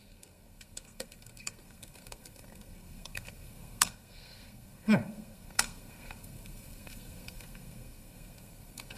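Laptop keyboard typing: irregular keystroke clicks. A short falling tone sounds about four and a half seconds in.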